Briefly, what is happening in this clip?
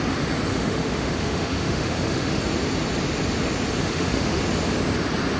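Steady, loud, even running noise of a Hergen Crescent-former paper machine in operation, its motors, pumps and moving sheet blending into one continuous roar.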